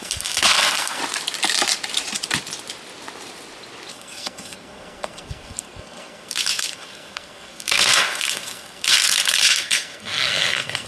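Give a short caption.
Dry dead branch levered against a tree trunk and breaking, with sharp cracks and splintering crunches of wood.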